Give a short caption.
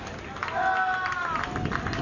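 Voices at a baseball field calling out and shouting.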